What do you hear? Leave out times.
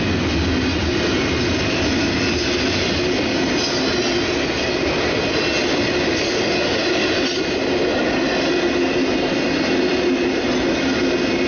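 Double-stack intermodal well cars of a freight train rolling past close by: a steady rumble of steel wheels on rail with a clickety-clack over the joints, and a sustained faint squeal from the wheels.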